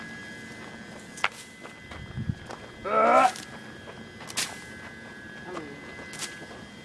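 Footsteps and rustling through dry grass with a few sharp snaps, and a short voice call about three seconds in, the loudest sound. A faint steady high tone runs underneath.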